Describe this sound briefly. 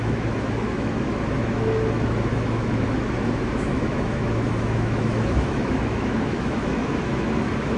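New York City subway L train car running on the tracks, heard from inside the car: a steady rumble and rail noise.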